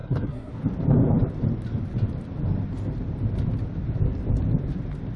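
Thunder rumbling, with a louder peal about a second in that fades away over the next few seconds, over a steady hiss of rain.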